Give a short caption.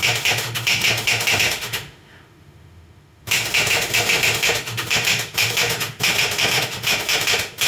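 Olivetti Studio 46 manual typewriter being typed on: rapid key strikes clacking in quick runs, broken by short gaps.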